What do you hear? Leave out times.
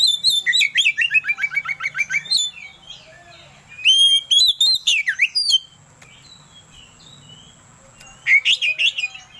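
Male oriental magpie-robin singing: loud phrases of sweeping whistles, chirps and rapid down-slurred trills, broken by short pauses.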